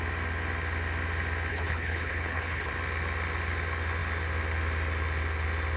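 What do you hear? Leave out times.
Paramotor engine and propeller running steadily at cruise power in flight, with no change in throttle.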